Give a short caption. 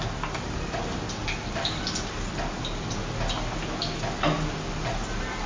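Besan-battered potato slices (aloo pakora) frying in oil in a pan on a low flame, the oil bubbling with scattered, irregular small pops and crackles.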